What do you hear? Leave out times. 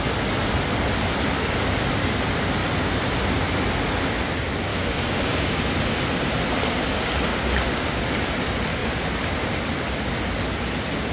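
Muddy floodwater rushing down a rocky canyon streambed.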